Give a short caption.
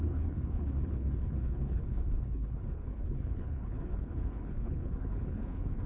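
A car driving along a road: a steady low rumble of engine and tyres.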